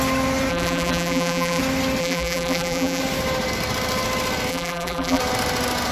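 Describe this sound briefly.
Yağmur YET 510 patpat's engine running steadily while it hauls a trailer load of stones, its note wavering slightly.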